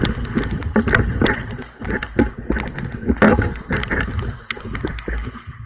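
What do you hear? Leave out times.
Canoe running whitewater rapids: rushing, splashing river water close to the canoe, with many irregular knocks and splashes from paddle strokes and waves throughout.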